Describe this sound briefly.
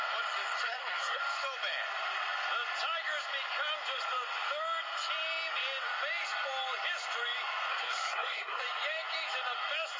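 Ballpark crowd cheering and shouting without letup, many voices at once with scattered whoops, carried on a radio broadcast.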